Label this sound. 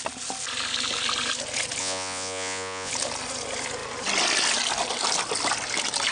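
pouring water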